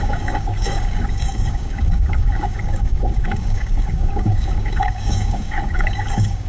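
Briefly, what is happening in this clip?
Water rushing and slapping along the hull of a small home-built SCAMP sailboat under way, with wind buffeting the microphone as a low rumble. A faint steady hum runs underneath.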